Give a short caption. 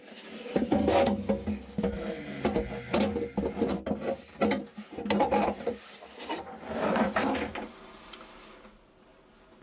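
Corrugated stainless steel exhaust hose of a diesel air heater being pushed through a hole and fitted under the heater.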